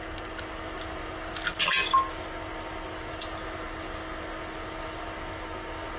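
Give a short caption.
Stool dropping into toilet bowl water: three separate plops.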